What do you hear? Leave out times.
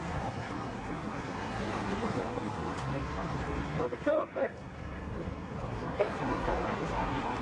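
Busy city street sound.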